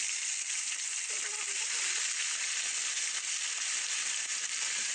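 Whole fish, catfish and tilapia, deep-frying in hot oil in a pan: a loud, steady sizzle of oil bubbling vigorously around them.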